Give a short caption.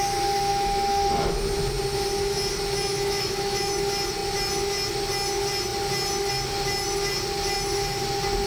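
High-speed CNC mill spindle whining steadily at 24,000 rpm while a 6 mm single-flute end mill helically bores (cleanup pass) holes in an aluminium block.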